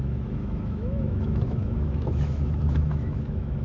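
Small boat's motor running steadily at low speed.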